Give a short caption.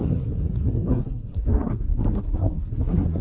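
Wind buffeting the microphone, a loud steady low rumble with scattered knocks and rustles.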